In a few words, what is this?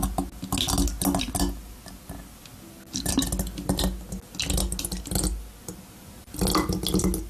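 glass bottle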